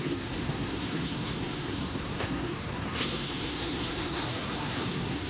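Meat sizzling on a hot flat-top griddle as tongs turn it, with a louder flare of sizzling about two and a half seconds in.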